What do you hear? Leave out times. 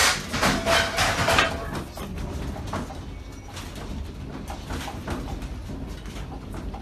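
Room and household objects rattling and creaking as an earthquake shakes the building.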